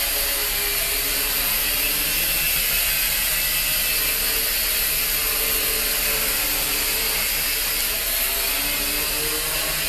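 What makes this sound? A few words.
quadcopter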